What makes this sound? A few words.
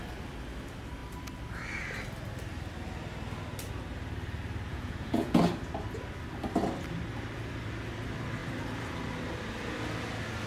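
mixer jar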